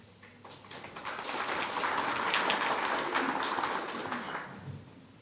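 Audience applauding: a round of hand clapping that builds up about a second in, peaks, then dies away near the end.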